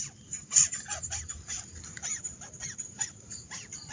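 Small birds chirping in a quick run of short calls, over a steady high-pitched insect drone.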